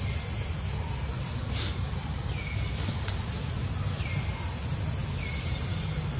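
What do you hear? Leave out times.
Steady high-pitched insect chorus buzzing without a break, with a few short downward chirps here and there over a low steady rumble.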